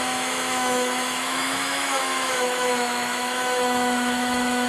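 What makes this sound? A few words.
router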